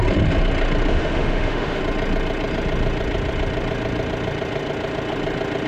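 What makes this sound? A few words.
truck engine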